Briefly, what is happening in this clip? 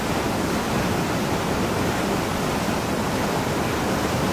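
Rushing water of a small waterfall and mountain stream running over rocks, a steady, unchanging wash.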